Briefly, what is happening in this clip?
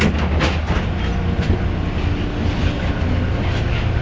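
Cabin noise inside a moving trolleybus: a steady low rumble.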